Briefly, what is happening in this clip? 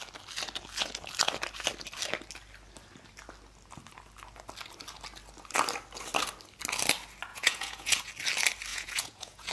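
A dog crunching and chewing puffed rice biscuits (ppeongtwigi): spells of quick, crisp crunches with quieter pauses between them.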